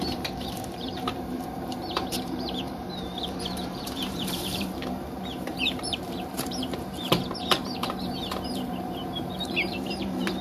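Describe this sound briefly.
Chicks peeping continually in short, high, falling chirps while they peck at feed, with sharp taps scattered among them. A steady low hum runs underneath.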